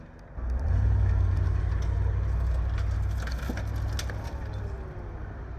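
A tow truck's engine and hydraulics start up loud about half a second in and run on as a low drone. A few sharp cracks and crunches, like splintering debris, come near the middle.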